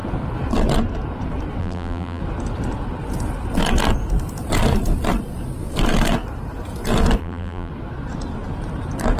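Bicycle ride noise picked up by a bike-mounted camera: a steady low rumble of tyres and air, broken by about half a dozen short rattling, crackling bursts at irregular intervals as the bike jolts over bumps in the path.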